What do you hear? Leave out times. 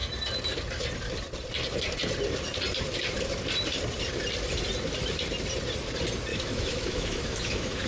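Metal construction-site ambience: many small metallic clinks and taps, some ringing briefly, over a steady low rumble.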